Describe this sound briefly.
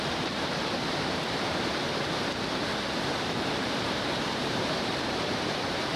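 Whitewater river rapids rushing steadily: a continuous, even wash of churning water that does not let up.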